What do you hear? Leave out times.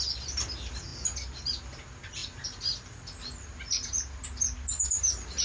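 A flock of small aviary finches chirping and peeping, many short high calls overlapping, with wing flutters as birds fly about the flight.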